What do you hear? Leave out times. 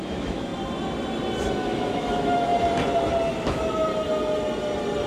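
Tobu 100 series Spacia electric express train pulling into a station and braking.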